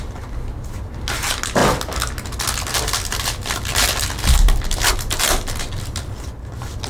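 Foil wrapper of a Panini Crown Royale trading-card pack crinkling and tearing as it is ripped open by hand: a quick run of crackles, loudest about five seconds in, then dying away.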